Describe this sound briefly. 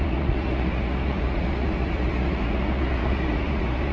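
Steady outdoor rumble and hiss with no distinct event, heaviest in the low end.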